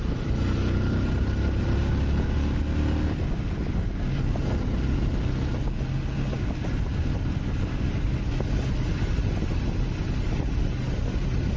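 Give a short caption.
Motorcycle engine running under way, with wind rushing over the microphone.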